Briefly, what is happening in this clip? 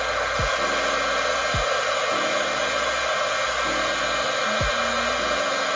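Small handheld heat gun blowing steadily on a GoPro Hero 8's case, heating it to soften the glue that holds the camera together.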